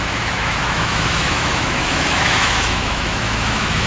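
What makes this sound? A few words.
street traffic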